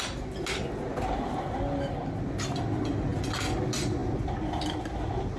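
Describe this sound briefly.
Metal cutlery clinking and scraping against ceramic plates and bowls during eating, a scattering of short, sharp clinks at irregular intervals.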